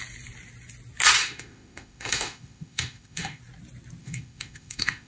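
Paper backing being peeled off adhesive vinyl and the sheet handled on a cutting mat: a scatter of short crackles and taps, the loudest about half a second in.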